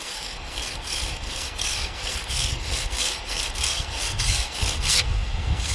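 Wooden-handled hand pruning saw cutting through a green, bark-covered stick: fast, even back-and-forth strokes, about four a second. The sawing pauses briefly near the end, then gives a last short burst.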